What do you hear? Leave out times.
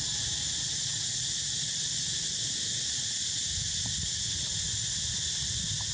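Steady, high-pitched insect chorus droning without a break, with a constant low rumble underneath.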